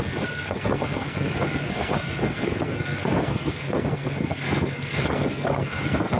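Twin 300 hp outboard motors running at high speed, a steady drone, with wind buffeting the microphone and water rushing past the hull.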